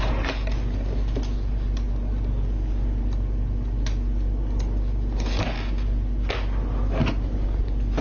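Small plastic clicks and rustles of LEGO Technic pieces being handled and fitted together, a few sharp clicks scattered through, over a steady low hum.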